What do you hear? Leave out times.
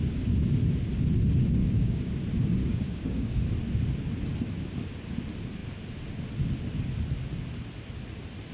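Thunder rolling: a low rumble dying down.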